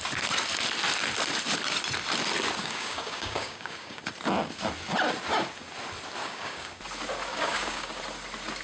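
Camera handling noise: rustling and scraping against fabric and a backpack strap, with scattered clicks and a few louder knocks. About two-thirds of the way through it gives way to a quieter stretch with a low hum and only occasional faint clicks.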